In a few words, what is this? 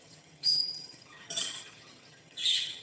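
bird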